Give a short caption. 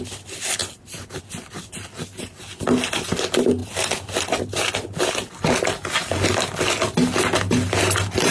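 Hands squeezing, pulling and stretching a large mass of fluffy slime.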